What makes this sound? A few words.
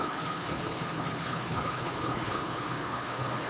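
engine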